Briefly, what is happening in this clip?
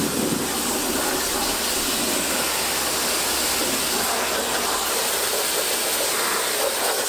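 Pressure washer spraying a water jet into a car's engine bay: a loud, steady hiss of spray with a low hum underneath.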